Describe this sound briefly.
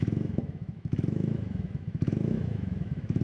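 Honda Vario 110 carburettor scooter's single-cylinder four-stroke engine through an aftermarket Pavta exhaust with a deep, full note: idling steadily.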